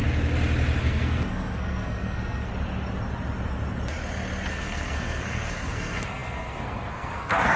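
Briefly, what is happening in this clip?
Motor vehicle traffic sounds.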